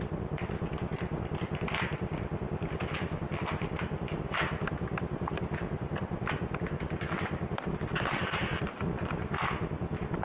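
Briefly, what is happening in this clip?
A 3x3 Rubik's Cube being turned by hand: irregular clusters of light plastic clicks as its layers are twisted, with short pauses between runs of moves.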